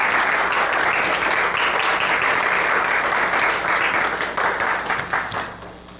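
Congregation applauding, fading away over the last couple of seconds and then cutting off abruptly.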